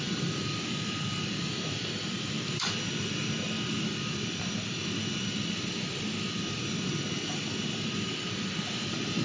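Steady faint hum and hiss of a room's ventilation air, with one sharp click about two and a half seconds in.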